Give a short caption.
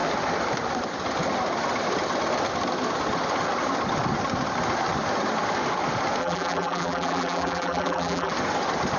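Miniature railway train running on a raised track, heard from a passenger car, with steady running noise from the wheels and track.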